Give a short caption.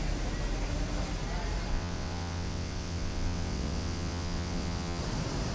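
Steady low rumble of a bus engine as a medium-size city bus drives slowly past.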